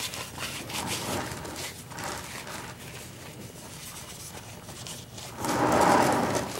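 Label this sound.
paper towel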